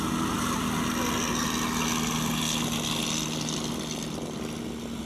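Twin-engine propeller aircraft's piston engines running steadily at low taxiing power, a steady drone that fades a little near the end as the aircraft moves away.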